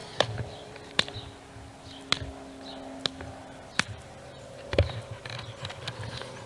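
A hand patting a dog's side: sharp taps about once a second, the loudest about five seconds in, over a faint steady hum.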